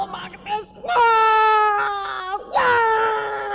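A woman wailing and crying: a short sob, then two long drawn-out wails, each sliding slowly down in pitch.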